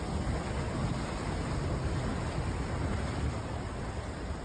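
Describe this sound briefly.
Steady rush of churning floodwater, with heavy wind buffeting the microphone.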